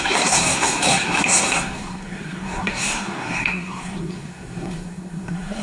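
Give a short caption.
Hands and tools working on a bare 1198 motorcycle engine during a timing-belt tension check.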